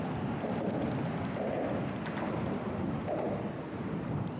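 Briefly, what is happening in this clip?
Wind buffeting the microphone: a steady low rumble and rush with a few stronger gusts.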